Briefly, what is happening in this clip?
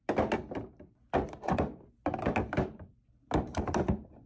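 Boxed toothpaste and other toiletries being set one by one into clear plastic organizer bins in a wooden drawer.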